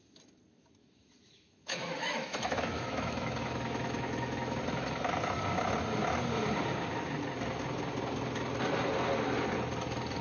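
Diesel farm tractor engine starting about two seconds in, catching abruptly, then running steadily.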